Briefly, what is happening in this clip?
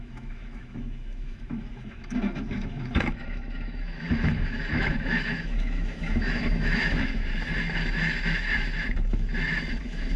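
Wind buffeting the microphone and water rushing along the hull of a sailboat under sail, with clicks and rattles from the crew working the sheet winches.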